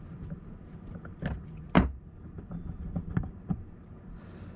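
Metal clicks and knocks as a tool works the threaded clutch of an old Craftsman chainsaw loose and the clutch is lifted off the crankshaft. A handful of sharp clinks, the loudest about two seconds in.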